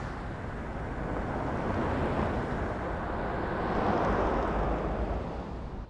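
Street traffic: cars passing by, the tyre and wind noise swelling at the start and again around three and a half seconds in as each goes past.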